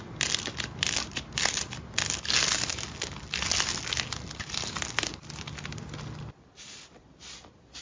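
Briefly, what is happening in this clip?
Hands squeezing and kneading slime, giving dense runs of small sticky crackles and pops.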